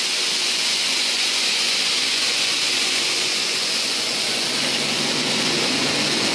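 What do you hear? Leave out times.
TOS Svitavy PWR 422 twin-shaft multi-rip saw running without load, its upper and lower saw blades spinning with a steady high whine and hiss.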